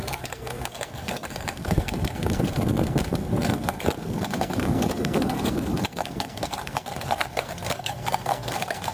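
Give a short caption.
Hooves of a team of Budweiser Clydesdale draft horses clip-clopping on asphalt as the hitch walks past, many hoofbeats overlapping in an irregular patter.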